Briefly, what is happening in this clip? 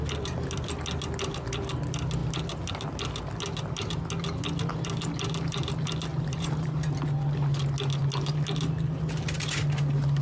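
A Chihuahua licking at the ball-valve nozzle of a hanging water bottle, a rapid run of small clicks that keeps up throughout.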